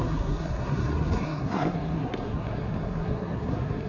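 Small boat's outboard motor running steadily at trolling speed, a constant low hum with wind and water noise over it.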